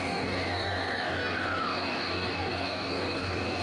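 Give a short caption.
Tobu Revaty limited express electric train pulling slowly into the platform.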